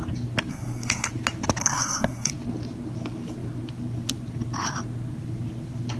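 A steady low hum with a few sharp clicks: three close together a little over half a second in and one more shortly after. Two soft rustles come a couple of seconds apart.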